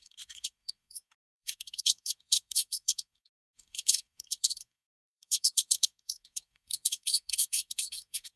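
Recorded mouse squeaks played by an on-screen cat game: bursts of rapid, very high-pitched squeaking and chittering, in clusters about a second long with short pauses between them.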